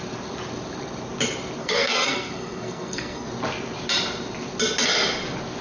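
Metal fork clinking and scraping against a plate while cutting a stuffed cabbage roll: a cluster of taps about two seconds in and another near five seconds, with a few fainter ones between. The loudest taps ring briefly.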